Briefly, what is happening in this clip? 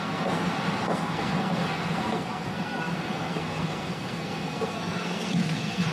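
Loud, continuous rumbling mechanical noise with occasional faint clicks and knocks. It is the soundtrack of a projected video work, heard through the room's speakers.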